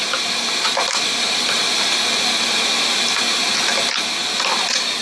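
SMD hot-air rework blower running with a steady hiss while a zero-ohm resistor is being swapped on a hard-disk circuit board. Metal tweezers click against the board a couple of times about a second in, and again several times between four and five seconds in.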